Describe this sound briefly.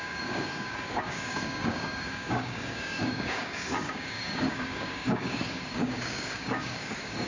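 Two 2-8-2 Mikado steam locomotives, Valley Railroad No. 40 and No. 3025, moving slowly as a doubleheader: steady steam hissing with repeated sharp clanks and knocks from the running gear.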